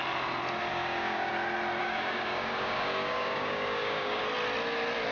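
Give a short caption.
Race car engine running loudly, its pitch slowly rising as the car pulls forward.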